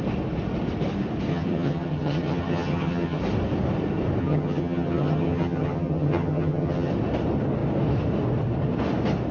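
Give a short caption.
Passenger train running at speed, heard from a coach window: a loud steady rumble of wheels on the rails.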